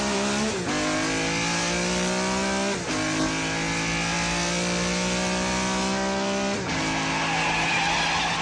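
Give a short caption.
A sports car's engine driven hard, revving up through the gears with the pitch dropping at each shift.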